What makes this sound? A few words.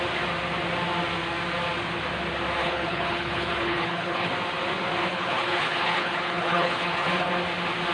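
boat engine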